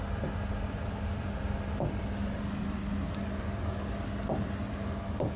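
Steady low electrical hum with three sharp taps of a pen on an interactive display board, about two, four and a half and five and a half seconds in.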